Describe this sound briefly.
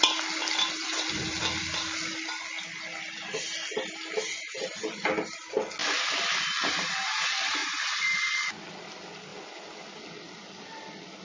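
Green cowpeas with onion and tomato sizzling and simmering wetly in a nonstick kadai, with light clicks and scrapes of a ladle against the pan.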